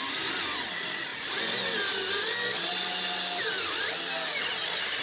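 DeWalt DCF682 8V MAX gyroscopic cordless screwdriver driving a screw into wood at slow, varying speed, its motor whine rising and falling in pitch. It gets louder about one and a half seconds in and stops suddenly near the end.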